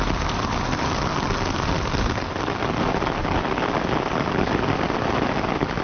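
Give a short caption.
Heavy rain falling steadily on the street and pavement, a continuous even hiss of rain.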